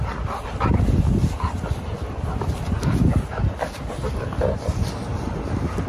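Two dogs play-fighting, with short growls and yips coming in quick, irregular succession.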